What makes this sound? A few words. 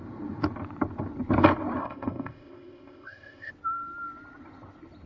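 paddle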